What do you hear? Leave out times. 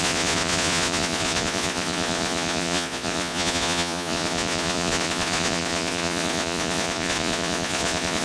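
Machine guns firing long bursts of automatic fire, one running into the next almost without a break, with only brief dips in the shooting.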